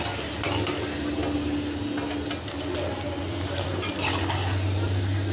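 Potato-cheese cutlets sizzling as they deep-fry in hot oil in an aluminium kadhai. A metal slotted spoon knocks and scrapes against the pan a few times in the first second, with a few lighter clicks later as the cutlets are turned and gathered to be lifted out.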